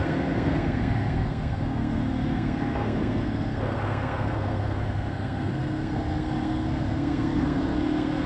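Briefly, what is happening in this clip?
Yamaha XT250 single-cylinder four-stroke motorcycle engine running under way, its note rising and falling several times with throttle and gear changes.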